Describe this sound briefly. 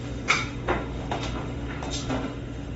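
Metal cutlery clicking against plates at an uneven pace, several light clicks with a short ring, over a low steady hum.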